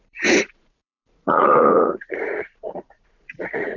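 A woman breathing out audibly in a few short, irregular exhales and sighs, the longest and loudest about one and a half seconds in: the breathing of recovery after high-intensity intervals.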